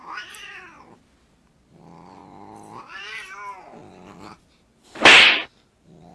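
Siamese cat yowling low and drawn out at a dog, two calls that rise and then fall in pitch. A sudden loud hissing burst comes about four and a half seconds in.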